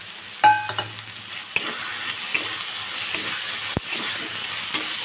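Chopped tomatoes frying in hot oil and masala in a kadai, sizzling steadily while a spatula stirs and scrapes the pan. A brief loud knock about half a second in, and the sizzle grows louder about one and a half seconds in.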